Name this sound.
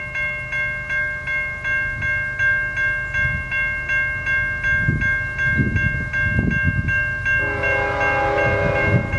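crossing bell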